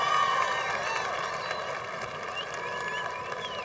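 Large stadium crowd applauding and cheering, with scattered shouts and whistles, slowly fading away.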